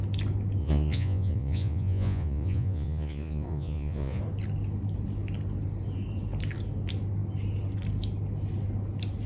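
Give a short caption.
Close-up chewing and biting of crispy fried chicken, with irregular crunches and small clicks of fingers tearing the meat.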